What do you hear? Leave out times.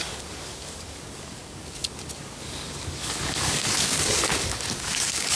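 Rustling and crackling of moss, dry pine needles and low forest plants as a gloved hand rummages through them and picks mushrooms.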